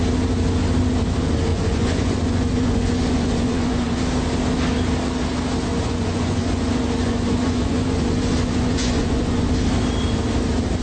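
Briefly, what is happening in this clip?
Beam trawler's engine and machinery running with a steady drone and hum.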